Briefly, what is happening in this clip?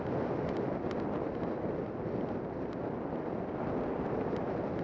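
Wind rushing over a helmet-camera microphone on a galloping horse: a steady, loud roar.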